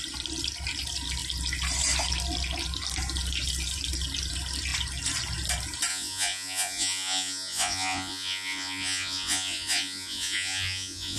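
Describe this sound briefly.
Hot oil sizzling and crackling under a martabak telor frying on a large flat iron griddle.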